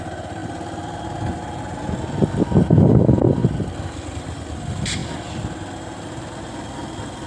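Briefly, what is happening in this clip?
Motorcycle engine running at low speed as the bike rolls along a dirt track, its tone wavering slightly.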